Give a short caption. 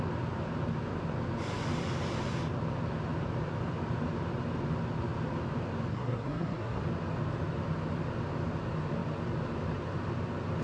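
Desk fan running with a steady whir while someone solders.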